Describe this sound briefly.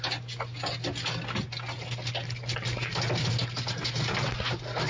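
Cage of young coturnix quail.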